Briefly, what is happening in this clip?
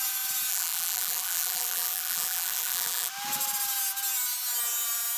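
Small handheld electric power tool grinding on a stainless steel exhaust pipe: a steady motor whine over a hiss of grinding.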